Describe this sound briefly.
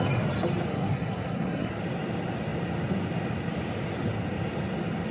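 Tsukuba Express train running underground, heard from behind the driver's cab.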